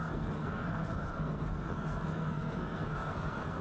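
Motorcycle engine running at a steady cruising speed, with low wind rumble on the microphone. The exhaust has its dB killer removed.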